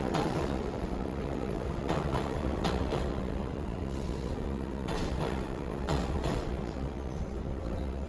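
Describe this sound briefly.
New York City Subway A train entering an underground station.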